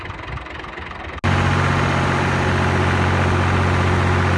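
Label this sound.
tractor engine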